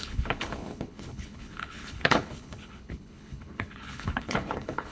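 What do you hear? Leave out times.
A large hardcover picture book being opened on a table, its pages turned and pressed flat by hand: paper rustling, broken by several soft thumps and knocks against the tabletop.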